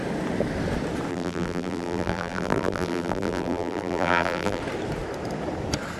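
Ocean swell washing and breaking against a rock ledge, with wind buffeting the microphone; a brief louder rush of water about four seconds in.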